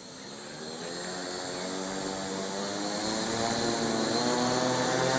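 Small electric quadcopter's four propellers spinning up and lifting off, a buzzing drone that grows louder over the first couple of seconds and then holds steady in a hover, with a thin high whine above it.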